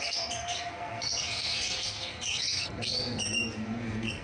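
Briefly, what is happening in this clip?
Blue Fischer's lovebirds in a wire cage chirping and squawking in a run of short, shrill calls.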